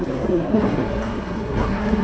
cathedral renovation, Torun Poland
sounds of the renovation work inside the cathedral